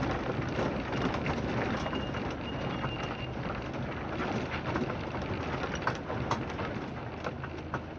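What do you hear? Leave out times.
Engine and road noise heard inside a moving vehicle on a rough gravel road, with scattered rattles and knocks from the body.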